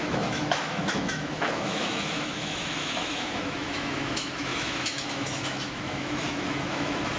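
Fish-processing line running: conveyor belts and machinery give a steady mechanical drone with a constant low hum, broken by scattered sharp clicks and clatters.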